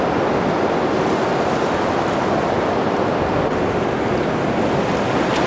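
Steady rushing noise of ocean surf breaking, with no distinct events.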